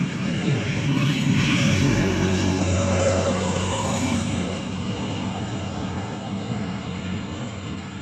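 A motor vehicle driving past, its engine sound growing louder to a peak about one and a half to two and a half seconds in and then fading away.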